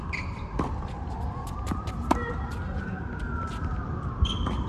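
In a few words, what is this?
siren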